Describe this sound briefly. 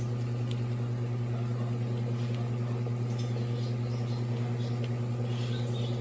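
A steady low hum.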